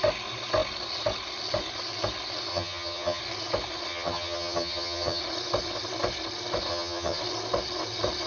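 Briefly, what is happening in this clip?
Nespresso Lattissima Pro coffee machine running.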